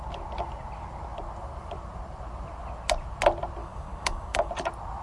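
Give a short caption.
Sharp metallic clicks and taps from hand tools on the Rotax 912 engine as its magnetic drain plug is refitted, torqued and lock-wired.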